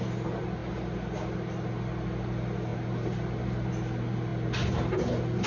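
Microwave oven running with a steady electric hum. Near the end come a couple of short knocks from a cupboard or container being handled.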